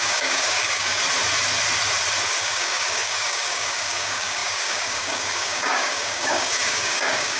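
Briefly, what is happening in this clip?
Minced meat and tomatoes frying in oil in a metal pot, a steady sizzle.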